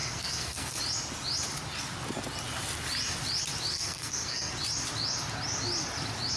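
High, rhythmic chirping from a small calling animal, short calls repeating about three or four times a second, with a pause of about a second midway, over steady outdoor background noise.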